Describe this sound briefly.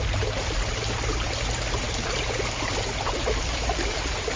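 Steady trickle of running water.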